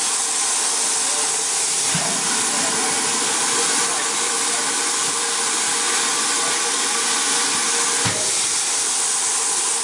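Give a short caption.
Steady, loud hiss of steam from the K-class steam locomotive K163, which is in steam, with a few faint clicks now and then.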